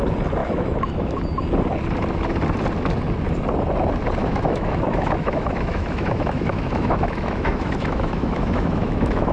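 Wind rushing over the microphone and tyres rolling on a dirt trail as a mountain bike descends, with scattered small clicks and rattles.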